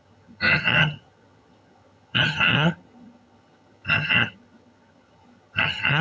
Speech > Solo speech
Me saying Mm-hmm in 5 takes. Recorded with webcam microphone.